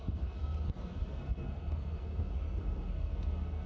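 Steady low rumble inside a car's cabin with the engine running, with rustling and a few light knocks as the handheld camera rubs against a cotton hoodie.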